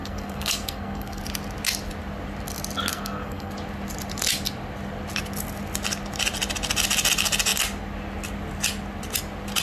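Sandpaper rubbed along a thin coated copper wire to scrape its insulating coating off: scattered light clicks from the handling, with a run of quick rasping strokes about six and a half seconds in.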